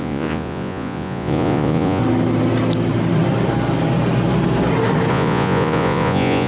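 CAT 313F excavator's diesel engine running, with hydraulic whine. About one and a half seconds in it steps up louder and fuller as the hydraulics take load working the screening bucket, then holds steady.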